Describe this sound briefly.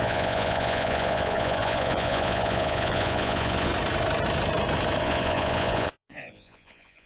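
Insects chirping in a rapid, even pulse over a steady hiss of field ambience.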